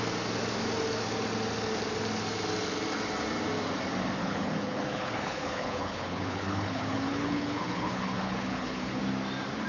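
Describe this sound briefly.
Car engines and road traffic on a city street.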